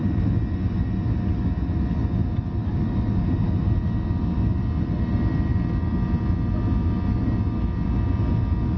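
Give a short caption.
Cabin sound of a Boeing 737-900ER's CFM56-7B turbofan engines running steadily as the airliner rolls along the ground: a loud, even rumble with several steady whining tones above it.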